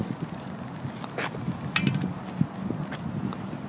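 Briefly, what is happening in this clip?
Footsteps and the tip of a long white cane tapping and scraping on a concrete sidewalk, in irregular short knocks.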